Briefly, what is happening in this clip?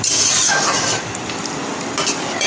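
Metal spoon stirring a simmering vegetable curry in a metal pan, clicking and scraping against the pan over a sizzling hiss.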